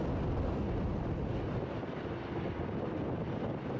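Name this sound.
jet airliner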